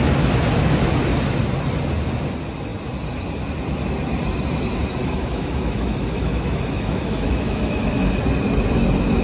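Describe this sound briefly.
Santiago Metro AS-02 train running through rain, its rumble over a steady hiss of rain.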